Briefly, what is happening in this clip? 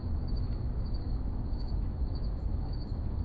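Steady chorus of insects such as crickets, a high continuous pulsing trill, over a constant low rumble.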